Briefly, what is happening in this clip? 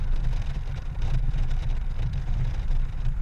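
Honda Gold Wing GL1800 motorcycle cruising at a steady speed: a continuous low rumble of engine, road and wind noise, with the loudness wavering slightly throughout.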